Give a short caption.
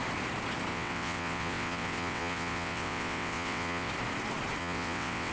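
Heavy rain falling steadily, an even hiss that holds at the same level throughout.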